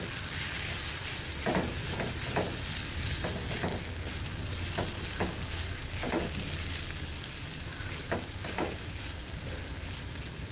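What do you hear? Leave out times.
Grated coconut, shallots and curry leaves sizzling in oil in a metal kadai, a steady hiss broken by irregular scrapes and taps of a spatula stirring against the pan.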